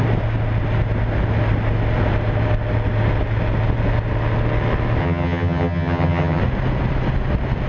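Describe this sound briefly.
Motorcycle engines at a steady cruise with wind rush, heard from a BMW K100RS following a BMW F800ST fitted with a loud carbon exhaust can.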